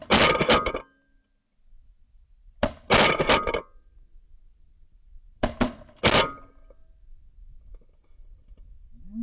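Several shotguns firing in three rapid volleys, each a tight cluster of shots lasting about a second, roughly three seconds apart.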